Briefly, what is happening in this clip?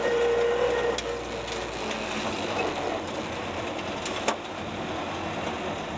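Ford Escort RS Mk2 rally car running slowly, heard from inside the cabin.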